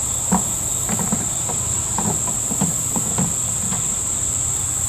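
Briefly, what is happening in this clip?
Insects trilling in the background, a constant high-pitched drone. There are faint, scattered clicks and knocks from handling a plastic fuel can and a pump hose.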